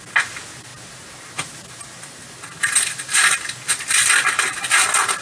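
Two light clicks, then a foil trading-card pack wrapper crinkling in several crackly bursts over about two and a half seconds as it is torn open by hand.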